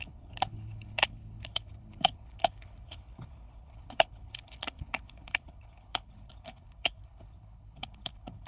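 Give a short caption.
Hard-boiled egg being peeled by hand: an irregular scatter of small, sharp cracks and ticks as the shell breaks and flakes fall into a plastic cup.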